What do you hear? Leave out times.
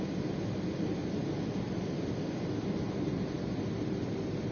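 Steady airliner cabin noise on the descent to landing.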